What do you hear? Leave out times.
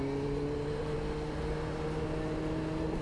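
2004 Suzuki GSX-R 600's inline-four engine pulling under steady throttle.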